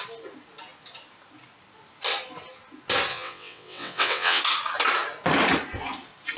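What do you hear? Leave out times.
Foam-dart toy blasters being handled and fired: sharp, short plastic clacks and knocks at irregular intervals.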